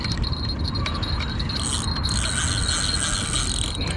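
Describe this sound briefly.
Spinning reel cranked in uneven spells under the load of a large hooked fish, its gears whirring, over a steady low rumble.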